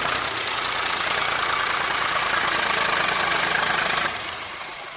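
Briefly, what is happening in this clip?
Tractor engines running, their notes rising and falling as they rev and ease off.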